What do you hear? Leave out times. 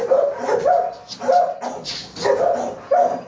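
Shelter dogs barking in rapid, steady runs of barks, with a few short pauses.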